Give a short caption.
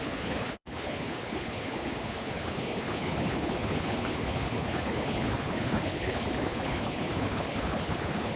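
River rapids rushing over large boulders.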